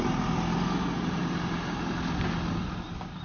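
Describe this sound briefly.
JCB 3DX backhoe loader's diesel engine running, revving up and dropping back several times as the machine works, with a high whine that rises and falls with the revs.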